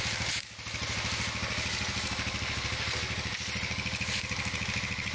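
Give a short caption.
ATV engine running at low revs with a steady, fast throb.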